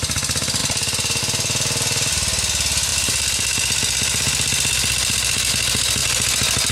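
1940 BSA WM20's 500 cc single-cylinder side-valve engine running as the motorcycle is ridden, a steady beat of exhaust thumps that grows louder as it approaches. A nice sounding, typical BSA.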